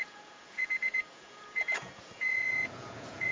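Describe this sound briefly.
Honda N-WGN's dashboard warning chime: a few quick high beeps.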